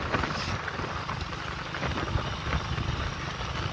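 A motor vehicle engine running with a steady low drone, with rushing noise over it.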